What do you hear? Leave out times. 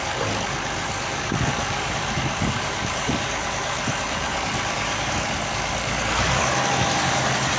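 John Deere 3135 tractor's diesel engine idling steadily.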